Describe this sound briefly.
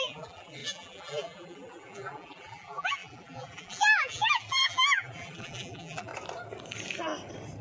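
A young child calling out in a high voice.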